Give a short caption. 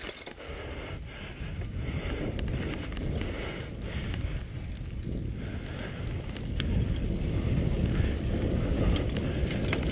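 Mountain bike riding down a dirt forest trail: tyre noise and sharp rattling clicks of the bike over rough ground.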